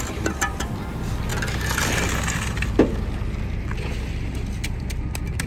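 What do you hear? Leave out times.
Shovels scraping and working wet concrete into kerb formwork, with scattered clicks and scrapes over a steady low engine hum from a concrete truck.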